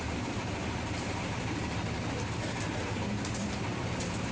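Large bus engine idling, a steady low rumble.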